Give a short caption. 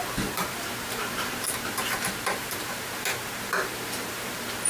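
Irregular small clicks and ticks from plastic wire-harness connectors being handled and plugged onto an embroidery machine's control circuit board, with the odd soft rustle of the wires. The clicks come singly at uneven intervals, a few sharper than the rest.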